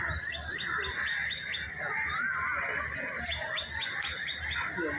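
Several small birds chirping and calling over one another, with two runs of short, quick high chips, about one and three and a half seconds in. A single sharp click comes about four seconds in.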